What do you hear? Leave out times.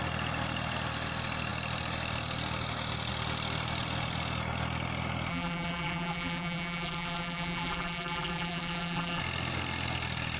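Massey Ferguson 240 tractor's three-cylinder diesel engine running steadily under load as it pulls a plank leveller through a flooded rice paddy.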